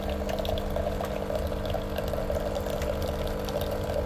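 Capsule coffee machine brewing: its pump hums steadily while a thin stream of coffee pours into a glass mug.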